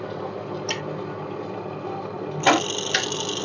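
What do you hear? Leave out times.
Industrial buttonhole sewing machine running: a steady motor hum with a few sharp clicks.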